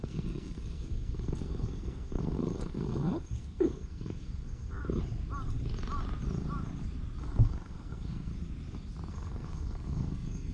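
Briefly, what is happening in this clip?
Elderly ginger tabby cat purring steadily while being stroked.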